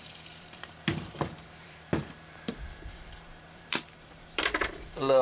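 Spice jars handled over a bowl while seasoning potatoes: a few separate sharp clicks and taps as garlic is shaken in and the jar is put down and another picked up, with a brief cluster of quick ticks near the end.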